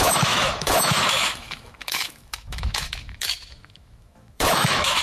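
A string of pistol shots at a steel plate rack, each shot followed by the clang of a struck steel plate, with a gap of about a second near the middle during a magazine change.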